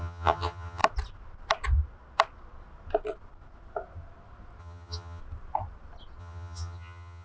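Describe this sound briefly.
A kitchen knife cutting fresh white mushrooms on a wooden cutting board: irregular sharp taps and clicks of the blade, with a few duller thuds on the board.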